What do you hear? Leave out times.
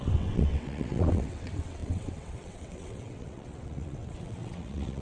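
Wind rumbling on an outdoor microphone.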